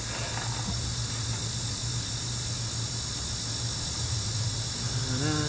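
Steady high-pitched chirring of insects, crickets or the like, with a steady low hum beneath it.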